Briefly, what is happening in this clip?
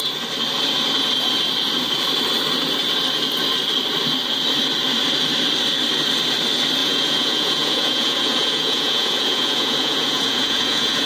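Freight cars of a passing train rolling by on steel rails: a steady rumble of wheels on the track with a constant high hiss above it.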